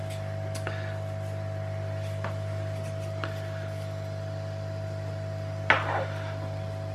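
Hot air rework station blowing hot air onto a circuit board to reflow solder paste under surface-mount resistors: a steady hum with a higher whine. A few faint clicks and a short knock about five and a half seconds in.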